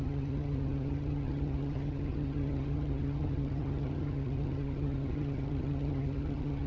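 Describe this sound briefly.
Alexander Dennis Enviro400 double-decker bus under way, heard from the upper deck.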